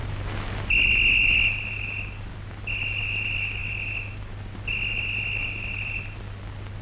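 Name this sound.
whistle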